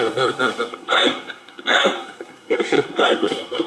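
A man laughing helplessly in short gasping, hiccup-like bursts, several of them about a second apart.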